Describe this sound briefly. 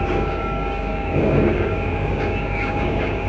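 Class 334 electric multiple unit heard from inside the carriage while running: a steady whine from the traction motors over the rumble and clatter of the wheels on the track.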